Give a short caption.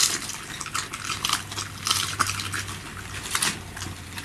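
Pembroke Welsh corgi biting and chewing raw cabbage leaves off a whole head: irregular crisp crunching and crackling of the leaves tearing.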